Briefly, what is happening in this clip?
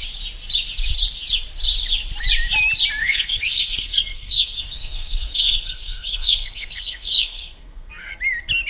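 A flock of birds chirping and chattering in a dense, continuous chorus.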